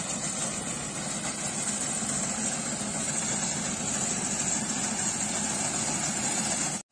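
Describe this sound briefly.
Mahindra combine harvester's diesel engine and machinery running steadily while it harvests rice.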